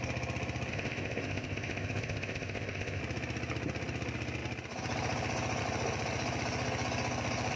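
Small boat engine running steadily with a fast even chugging, a little louder from about four and a half seconds in.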